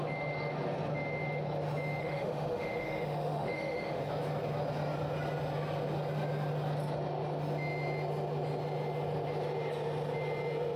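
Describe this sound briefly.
Reversing beeper of a Wedico CAT 966G RC wheel loader model's sound module, beeping steadily in three runs as the model backs up. Under it runs a steady low engine hum from the same sound module, with a hall's crowd murmur behind.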